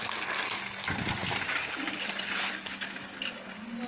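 Small children's bicycle with training wheels rolling over rough concrete, its tyres grinding and the frame and training wheels rattling with scattered clicks, with a louder rumble about a second in.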